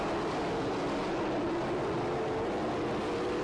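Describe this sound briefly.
A field of winged 360 sprint cars racing on a dirt oval: many V8 engines running hard together in a steady, blended drone, its pitch wavering up and down as the cars go around the track.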